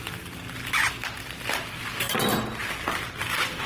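Plastic bag and paper wrapping being handled on a countertop, giving a series of short rustles and crinkles with a few light clicks and knocks.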